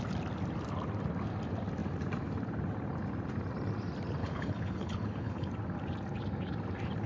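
Water splashing and trickling off a single long oar as it is worked through the lake beside a wooden rowing boat, Intha leg-rowing style, with a few sharp clicks. A steady low rumble runs underneath.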